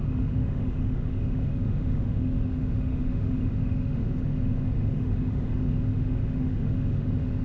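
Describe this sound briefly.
John Deere combine harvester running steadily while harvesting wheat.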